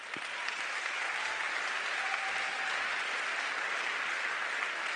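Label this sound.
audience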